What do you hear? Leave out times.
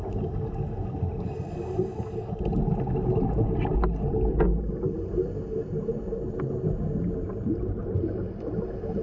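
Underwater drone of a boat's engine running steadily, with occasional hissing bursts of a scuba diver's exhaled regulator bubbles.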